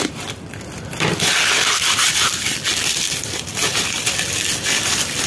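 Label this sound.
dead leaves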